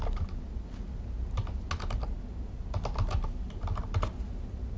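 Computer keyboard typing in four short runs of keystrokes with pauses between them. The typing stops a little after four seconds in.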